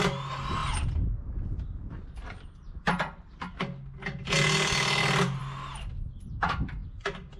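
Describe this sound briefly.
Impact wrench running the lug nuts off a tractor's dual rear wheel.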